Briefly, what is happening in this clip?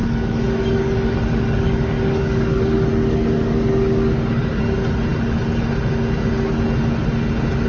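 A vehicle engine running at a steady speed, a constant droning hum that does not change.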